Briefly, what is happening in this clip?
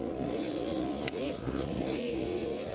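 Yamaha YZ250 two-stroke motocross bike engine under hard riding, its pitch repeatedly rising and dropping through throttle and gear changes.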